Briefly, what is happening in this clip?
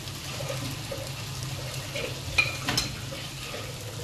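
Green banana pieces and onions frying in a hot non-stick pan, a steady sizzle with a few sharp spatula clicks.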